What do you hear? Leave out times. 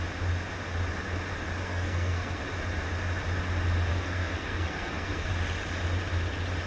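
Steady low rumble of wind on the camera microphone over a constant hiss of surf. A few times, faint quick high chirping trills from sanderlings feeding on the sand.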